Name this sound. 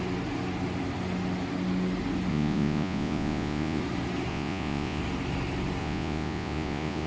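machine hum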